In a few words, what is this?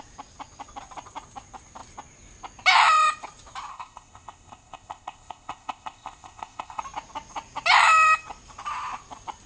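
junglefowl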